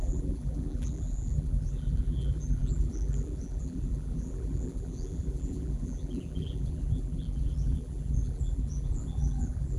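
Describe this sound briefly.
Outdoor ambience: birds chirping over a steady low rumble.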